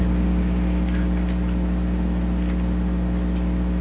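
Steady electrical hum with a few faint, irregular ticks.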